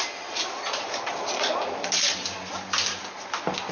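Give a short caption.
Close handling noises: an irregular string of clicks, crackles and rustles.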